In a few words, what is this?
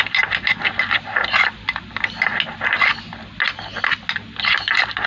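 spoon stirring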